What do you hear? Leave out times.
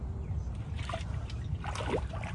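Shallow muddy water sloshing and splashing as a large metal pot is pushed through it by a person wading.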